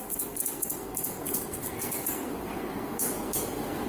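Grooming scissors snipping the facial hair of a West Highland terrier: a quick run of short, crisp snips for about two seconds, then a pause and two more snips.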